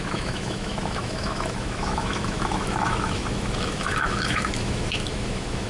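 Salt-water mixture poured from a glass jar through a plastic funnel into a plastic spray bottle, trickling and dripping in short, irregular splashes, with a sharper drip about five seconds in.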